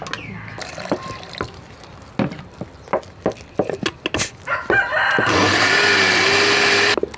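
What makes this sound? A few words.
blender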